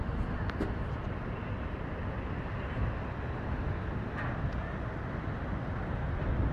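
Steady rush of road traffic, with a few faint clicks.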